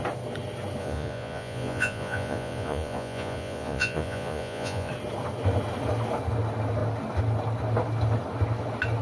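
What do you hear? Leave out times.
Three LG front-loading washing machines running a wash cycle together.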